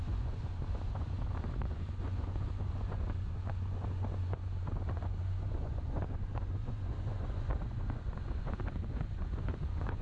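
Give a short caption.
BMW R1200GS boxer-twin engine running steadily on the move, heavily buffeted by wind on the camera's microphone.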